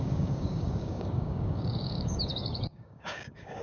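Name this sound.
ambient noise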